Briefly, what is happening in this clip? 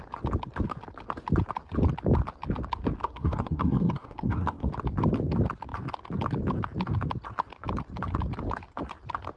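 Hoofbeats of a Tennessee Walking Horse gelding on asphalt pavement: a quick, steady clip-clop of sharp hoof strikes as he is ridden along at his walking gait.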